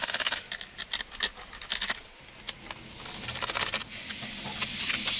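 Small screwdriver undoing the screws on a laptop's plastic bottom cover: a quick run of light clicks, then scattered clicks and scraping.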